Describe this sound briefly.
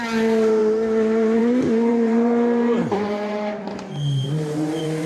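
Rally car engine revving hard on a stage.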